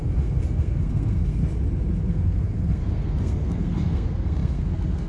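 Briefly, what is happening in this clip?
Steady low rumble inside the cabin of an Airbus A320 with CFM56-5B6 engines as it rolls along the ground after landing.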